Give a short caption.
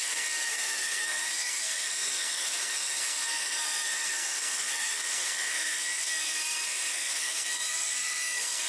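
Bench-mounted circular saw ripping wood into thin strips, a loud steady cutting noise over the blade's whine.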